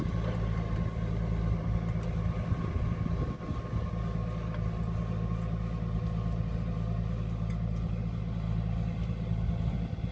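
An engine idling steadily, a low even hum, with a few faint clicks now and then.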